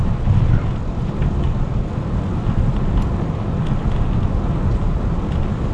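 Wind buffeting the microphone of a camera on a moving bicycle: a steady low rumble, with a few faint clicks.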